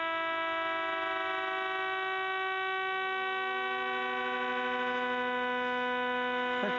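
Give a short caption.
Sonification of the millisecond pulsars in the star cluster 47 Tucanae.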